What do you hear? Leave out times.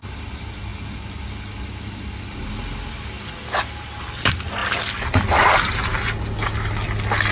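A car's tire rolls over water-filled plastic splash toys, crushing them, over the low steady hum of the car's engine running.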